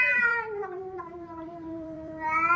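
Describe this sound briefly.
Grey cat meowing in long, drawn-out yowls.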